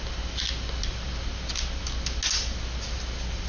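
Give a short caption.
Computer keyboard and mouse: irregular taps and clicks as numbers are typed into settings fields, over a low steady hum.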